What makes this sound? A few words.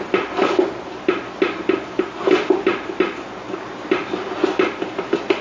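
knife cutting cake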